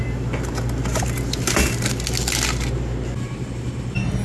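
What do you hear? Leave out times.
Plastic food packaging and sealed plastic ice cups being handled, with a few knocks and clicks, over a steady low hum.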